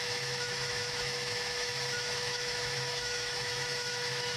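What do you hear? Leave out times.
CNC router spindle running steadily while its engraving bit cuts lettering into 3 mm cardboard: a constant high whine over a steady hiss, with a fainter higher tone that comes and goes as the machine moves.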